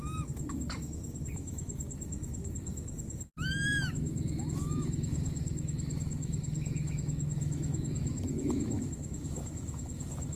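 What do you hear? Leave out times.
Baby macaque giving short arched coo calls, four in all.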